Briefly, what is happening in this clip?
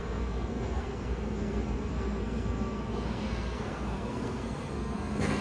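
Steady low rumble of distant road traffic and outdoor city noise.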